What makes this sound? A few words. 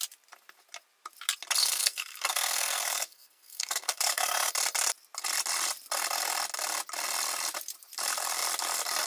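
file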